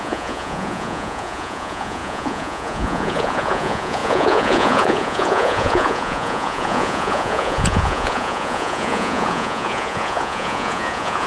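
Small stream running over shallows: a steady rush of water that swells louder for a couple of seconds about four seconds in, with a few short low knocks.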